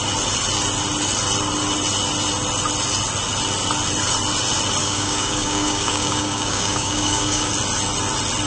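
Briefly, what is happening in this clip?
Ultrasonic cleaning bath running: a loud, steady high-pitched hiss from cavitation in the water, over a low hum and water circulated by a small pump.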